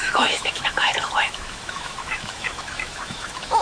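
A small forest stream trickling over rocks, with a faint voice in the first second or so.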